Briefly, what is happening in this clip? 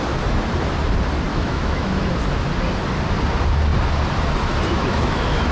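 Steady wash of surf breaking on a beach, mixed with wind noise on the microphone.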